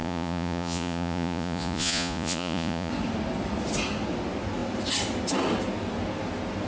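Paper pattern and adhesive tape handled by hand as the tape is pressed down over a closed dart: a few short rustles and taps, the sharpest about five and a half seconds in.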